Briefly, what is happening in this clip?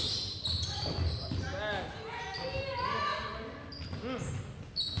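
Basketball being dribbled and bounced on a gym floor during play, with voices around it, echoing in a large gymnasium.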